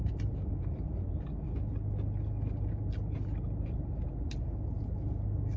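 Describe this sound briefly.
Steady low hum inside a car's cabin, with soft scattered clicks of a plastic fork in a fibre bowl and chewing on salad.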